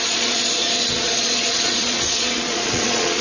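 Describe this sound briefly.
Electric grinder running steadily under load, its abrasive disc grinding against a workpiece: a continuous scraping hiss over a steady motor hum.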